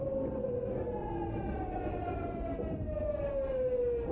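The early Hitachi GTO-VVVF inverter of a Tokyu 9000 series train whining, heard from inside the car over the low rumble of the running gear. Its pitch falls steadily as the train slows, and near the end the tone jumps higher as the inverter changes mode.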